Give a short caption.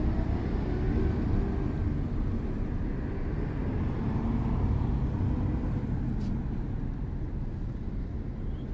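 Street traffic passing on a city road: a steady rumble of vehicles.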